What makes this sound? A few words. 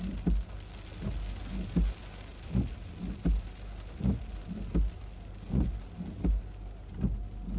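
thumping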